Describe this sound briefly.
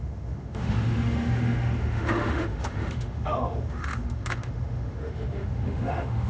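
Several sharp metallic clicks of hand tools on the heater hose and its fittings under a school bus, over a steady low rumble.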